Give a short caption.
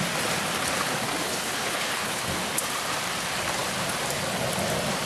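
Heavy downpour during a thunderstorm: steady rain hiss.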